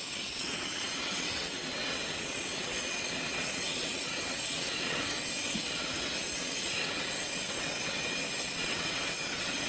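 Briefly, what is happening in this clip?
Angle grinder with a wire brush running steadily against a metal floor drain, a scouring, rasping noise over the motor's high whine, cleaning rust and old material off the drain's rim and bowl.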